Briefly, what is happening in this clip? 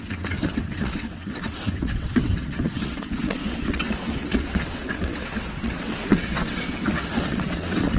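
A vehicle travelling over a rough dirt track: a continuous uneven low rumble with many small rattles and knocks from the bumps.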